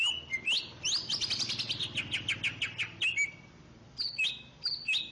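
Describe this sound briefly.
Male cucak ijo (greater green leafbird) singing loud, varied phrases of quick chirps and sweeping whistles mixed with short buzzy notes.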